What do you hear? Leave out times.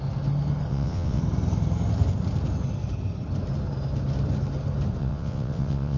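Scania 164L's V8 engine with a valved, open exhaust, heard from inside the cab while driving: a deep, steady engine note that shifts in pitch as the truck pulls and eases off. A high whistle rises and falls a few times over it.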